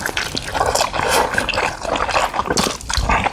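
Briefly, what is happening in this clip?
Spicy instant noodles with crab meat being slurped and chewed.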